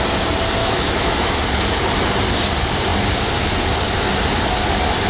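Steady outdoor background noise with a low rumble and a faint steady whine.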